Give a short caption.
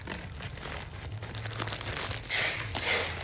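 A plastic courier mailer bag and bubble wrap being handled and crinkled by hand: irregular rustling with sharp crackles, over a low steady hum.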